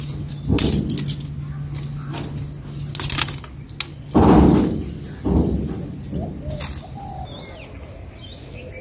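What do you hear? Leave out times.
Dead tree branches being snapped and broken by hand: a string of sharp cracks with rustling between them.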